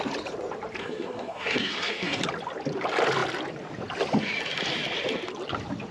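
Water sloshing and wind noise around a small open boat at sea, swelling in uneven gusts, with a few short knocks.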